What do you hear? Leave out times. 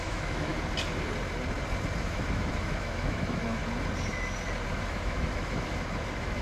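Boeing 787-8 airliner's jet engines running with a steady, even rush.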